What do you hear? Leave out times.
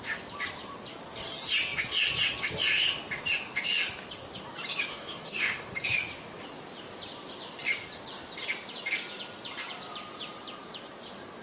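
Short, high bird chirps, scattered and repeating, some in quick runs.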